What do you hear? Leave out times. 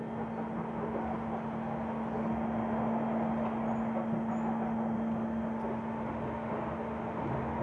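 Kawasaki C151 electric metro train heard from inside the carriage while running along the elevated track: a steady rumble of wheels on rail with a constant hum under it.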